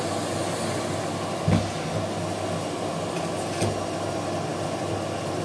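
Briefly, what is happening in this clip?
Vacuum cleaner running with a steady drone.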